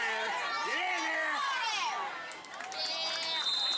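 Spectators shouting and yelling. About three seconds in, a referee's whistle blows one long, high-pitched blast.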